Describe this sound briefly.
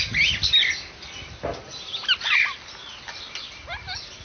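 Parakeets chattering: many short squawks and chirps all through, with low rumbling noise coming and going now and then.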